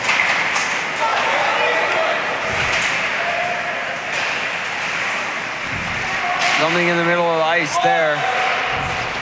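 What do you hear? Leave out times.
Ice hockey play in an echoing indoor rink.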